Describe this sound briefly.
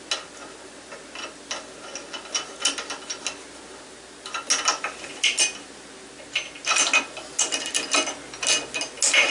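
Light metallic clicks and ticks of a bolt and washer being started and turned by hand on a Shopsmith lathe tool rest.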